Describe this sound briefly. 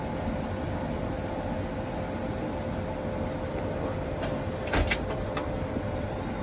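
Steady cockpit noise of an Airbus A220 standing with its engines running: a constant hum carrying one steady tone.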